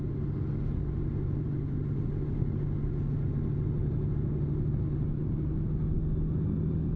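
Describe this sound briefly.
Large motorcycle's engine running steadily under way, heard from on the bike with road noise.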